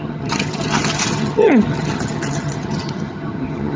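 A crinkly fabric baby toy rustles and crackles under a baby's hands for about three seconds. Near the middle comes one short baby vocalisation falling in pitch, the loudest sound.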